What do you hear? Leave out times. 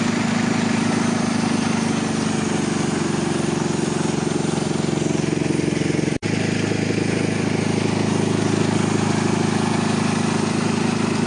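Mahindra 475 DI tractor's four-cylinder diesel engine running steadily, driving a trailer-mounted, belt-driven air compressor.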